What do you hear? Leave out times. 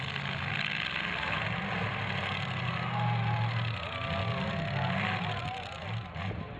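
Demolition derby car engines running and revving, their pitch rising and falling as the cars push and manoeuvre, with faint voices over the top.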